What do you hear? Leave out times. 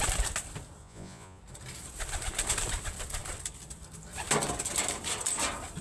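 Pigeon wings flapping in several bursts as a white pigeon flutters down onto a hand.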